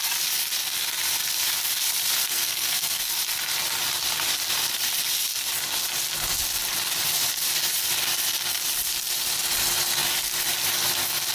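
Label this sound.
steak sizzling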